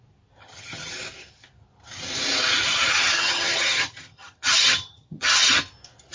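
Freshly sharpened Chinese cleaver slicing through paper in a cut test: a dry scraping stroke about half a second in, a longer one of about two seconds, then three quick short cuts near the end.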